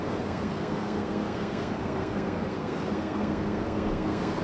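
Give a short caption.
Harbour tug's diesel engines running with a steady low drone over a wash of water.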